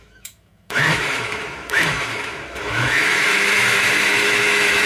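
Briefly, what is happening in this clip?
Kitchen blender making a smoothie: a few light clicks and knocks.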